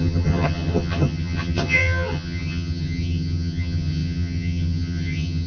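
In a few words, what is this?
cat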